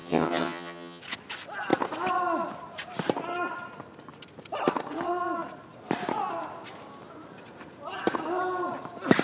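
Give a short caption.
Long tennis rally on a clay court.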